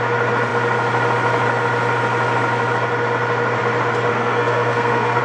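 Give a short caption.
A 13x40 metal lathe switched on and running steadily, a constant hum of motor and gearing with several steady whining tones.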